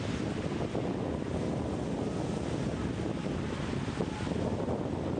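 Wind buffeting the microphone over the steady wash of sea waves breaking on a shingle beach.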